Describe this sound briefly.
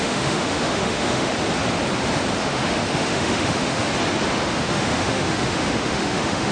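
Heavy surf of 8 to 12 foot waves breaking and washing ashore: a continuous rushing hiss with no separate crashes standing out.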